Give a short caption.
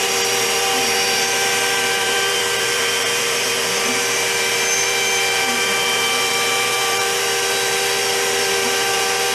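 CNC router spindle milling padauk hardwood, mixed with the steady rush of a shop vacuum hose held beside the cutter.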